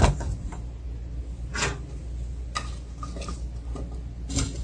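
Sliced raw radish and zucchini pieces being set into a stainless steel pot: a few scattered light clicks and taps of vegetable against metal, the sharpest one at the very start.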